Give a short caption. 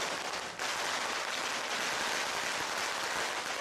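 Long strings of red firecrackers laid on the road going off.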